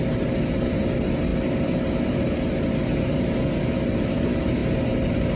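Steady low background hum with a faint constant whine, the even drone of a running appliance or fan in the room.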